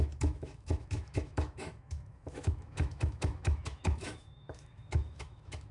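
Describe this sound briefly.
Chef's knife chopping green chili pepper and green onions on a wooden cutting board.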